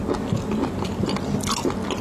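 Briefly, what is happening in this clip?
Close-miked chewing of raw shrimp in a spicy seafood sauce, with frequent short, sharp, wet clicks from the mouth.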